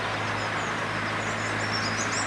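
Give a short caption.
A miniature railway locomotive runs steadily as it approaches, a low even hum growing slightly louder.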